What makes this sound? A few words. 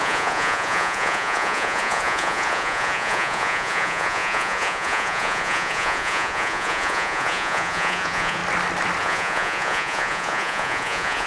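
audience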